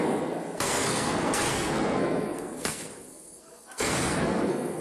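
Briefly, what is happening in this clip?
A long string of firecrackers, more than seven metres of them hung from a bamboo pole, going off in rapid, continuous loud cracks.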